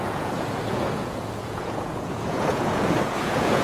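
Rushing ocean surf: a steady wash of waves that eases off in the middle and swells again near the end.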